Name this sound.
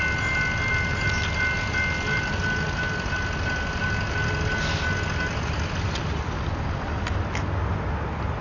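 train horn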